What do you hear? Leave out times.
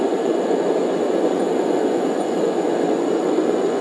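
Blacksmith's forge running steadily, a constant even rushing noise, while the cable billet heats in it to forge-welding heat.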